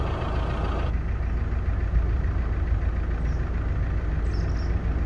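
Steady low outdoor background rumble, with faint short high chirps about three and a half and four and a half seconds in.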